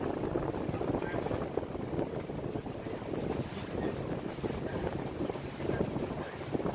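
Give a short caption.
Tour boat's motor running steadily underway, a constant low hum, with wind buffeting the microphone.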